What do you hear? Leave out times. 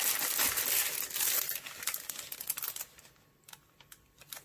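A plastic courier mailer torn open and its packaging handled: stop-start crinkling of plastic bags and paper, with a few sharp clicks.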